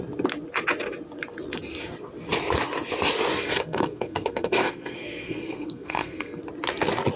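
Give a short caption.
Fingers scratching and picking at clear tape and cardboard on the back of a toy-car display tray: irregular quiet clicks, scrapes and crinkling rustles as the tape is worked loose.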